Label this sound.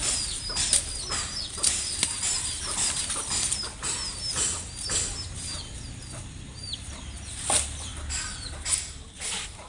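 chick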